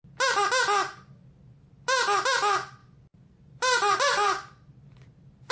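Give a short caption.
Squeaky dog toy being squeezed.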